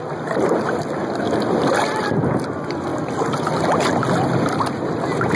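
Water sloshing and splashing against a kayak's hull, with many small clicks and drips and a dull thump about two seconds in.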